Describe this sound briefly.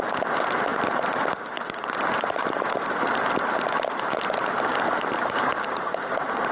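Heavy rain striking a Contour action camera and the pavement around it.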